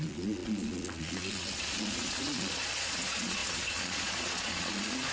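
Raw chopped chicken dropped into hot oil in a wok, sizzling, the sizzle growing louder from about two seconds in as the meat hits the oil, with a metal spatula stirring.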